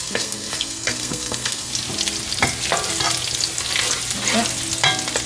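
Minced garlic sizzling in hot oil in a nonstick wok, being sautéed until it browns, while a wooden spatula scrapes and taps the pan in frequent short clicks. A sharper knock of the spatula on the pan about five seconds in.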